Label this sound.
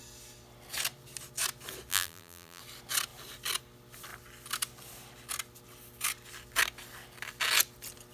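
scissors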